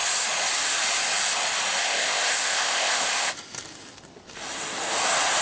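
An air duster can held upside down, spraying liquid refrigerant as freeze spray in a steady hiss for about four seconds. It stops briefly, and a second spray starts about a second later and builds up again. The spray is chilling a TV mainboard's failing 3.3 V switch-mode supply to see whether cold brings the set to life.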